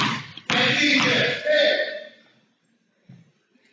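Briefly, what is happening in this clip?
Basketball bounced on a hardwood gym floor by the shooter at the free-throw line before the shot.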